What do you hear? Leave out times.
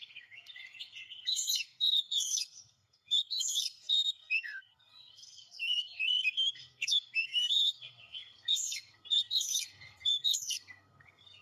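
Oriental magpie-robin (kacer) singing loudly and almost without pause: a rapid, varied run of whistled phrases and sharp notes, broken by short gaps.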